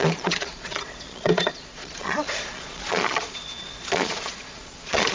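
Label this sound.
wood chopping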